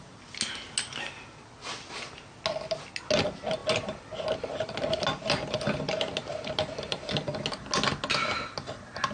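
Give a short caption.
Rapid ratchet-like clicking and metal clinks from hand-tool work on engine parts, with a couple of sharper knocks.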